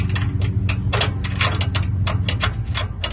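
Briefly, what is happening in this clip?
Small irregular metal clicks and rattles from a U-bolt exhaust clamp being fitted on a muffler pipe joint, its nuts spun on by hand.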